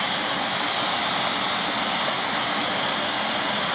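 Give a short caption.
Gas torch burning with a steady, loud hiss, heating a conrod's small end for a shrink-fit gudgeon pin.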